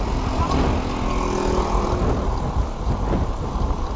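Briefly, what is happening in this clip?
Wind buffeting the microphone of a handlebar-mounted camera on a moving road bike, a steady low rumble mixed with tyre noise on the road.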